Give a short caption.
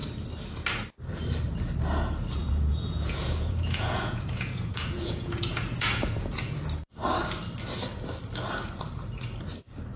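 Close-miked eating: chewing and the soft wet sounds of fingers pulling fried fish flesh off the bone, with scattered small clicks.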